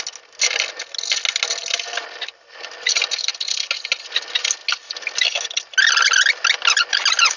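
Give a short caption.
Unpacking 3D printers by hand: plastic bags and packaging crinkling and rustling, with irregular small clicks and clinks of parts and hardware being handled.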